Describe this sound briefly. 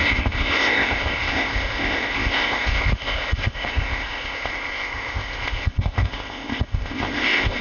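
KTM enduro dirt bike engine heard close up, revving up and down with gear changes and throttle as the bike is ridden. Wind rumble on the microphone and frequent sharp knocks from bumps in the trail run through it.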